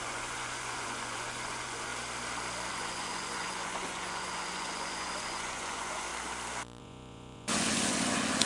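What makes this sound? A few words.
engine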